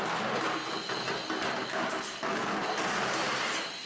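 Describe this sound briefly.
Milwaukee M18 drum drain snake running, its 7/8-inch cable spinning and clattering as it is fed down a clogged floor drain.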